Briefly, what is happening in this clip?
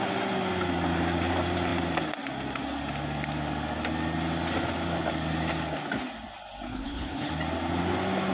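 Caterpillar D6R XL crawler bulldozer's diesel engine running under load while pushing brush and felled trees.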